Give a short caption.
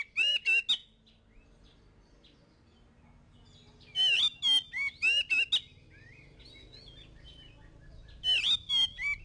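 Oriental magpie-robin (kacer) singing.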